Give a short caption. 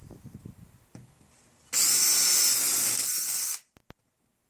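Electric power drill boring a starting hole in wood.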